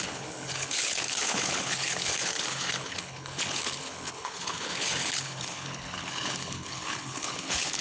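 Dry corn stalks and dead leaves crunching and crackling underfoot as a person walks through them, in irregular crunches, the loudest about a second in.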